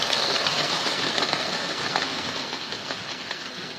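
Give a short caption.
Electric model trains running on a model railway: motors whirring and wheels clattering over the track in a steady mechanical rattle.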